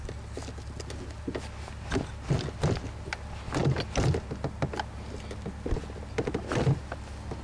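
Scattered metal clicks, clinks and knocks of a screwdriver and scrench working on a Stihl chainsaw's bar and chain, the loudest about three and a half and six and a half seconds in, over a low steady hum.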